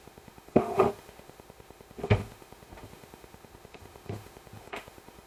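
Hands handling an RC car chassis and setting a LiPo battery pack onto it: a loud double knock about half a second in, another sharp knock a moment later, then a few lighter clicks.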